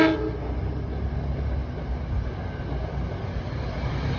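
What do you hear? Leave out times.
NJ Transit commuter train approaching and passing, sounding its horn.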